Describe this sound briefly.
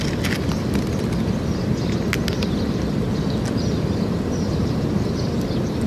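Cat crunching dry kibble.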